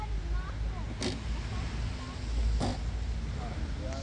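Wind rumbling on the microphone, with two sharp knocks about a second and a half apart and faint voices in the background.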